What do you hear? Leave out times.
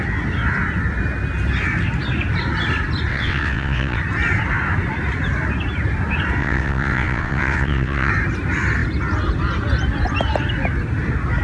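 Many birds calling at once in a dense dawn chorus of short, overlapping calls, over a steady low rumble.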